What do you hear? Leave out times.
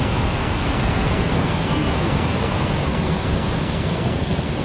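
Steady rush of water from a river rapids ride's large artificial waterfall and the flowing channel around the raft.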